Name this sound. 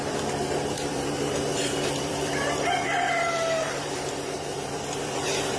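milking machine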